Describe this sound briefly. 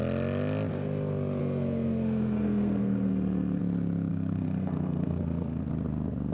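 Yamaha MT-07's parallel-twin engine heard from the rider's seat.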